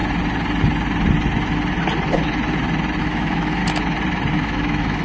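Diesel engines of a hydraulic excavator and farm tractors running steadily, with a few short, sharp ticks.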